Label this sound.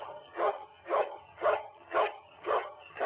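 dog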